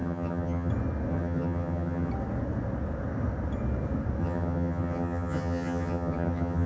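Steady low background rumble, with a brief soft rustle about five and a half seconds in as embroidery thread is drawn through the crocheted stitches.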